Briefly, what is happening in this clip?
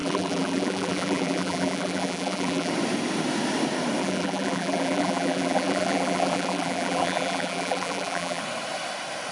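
Large ocean waves breaking and washing onto the shore.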